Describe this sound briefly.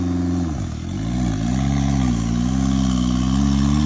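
Off-road 4x4 competition car's engine revving hard while the car is stuck in deep muddy water. The pitch wavers up and down and slowly climbs.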